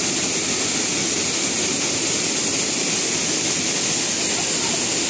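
Water pouring over a dam's spillway weir in heavy overflow after the rains and crashing into the churning pool below: a loud, steady rushing roar.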